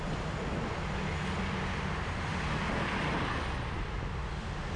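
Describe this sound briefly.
Steady low rumble of wind and road on a bicycle-mounted camera riding through city traffic, with the noise of surrounding cars.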